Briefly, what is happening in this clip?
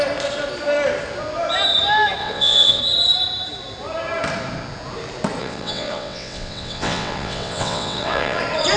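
Indoor volleyball rally on a hardwood gym floor.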